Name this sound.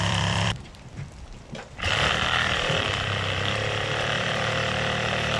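mechanical hum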